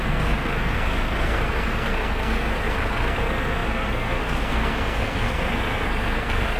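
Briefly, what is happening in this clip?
Buses idling: the steady, unbroken drone of diesel coach engines.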